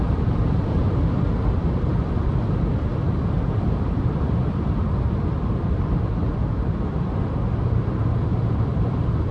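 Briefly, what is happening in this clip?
Car engine with road and wind noise heard from inside the cabin at motorway speed while accelerating in power mode.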